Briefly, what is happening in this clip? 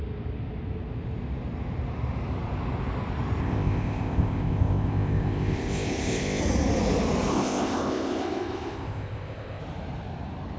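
Airbus A380-841's Rolls-Royce Trent 970 jet engines running at taxi power: a steady rumble with a faint steady whine.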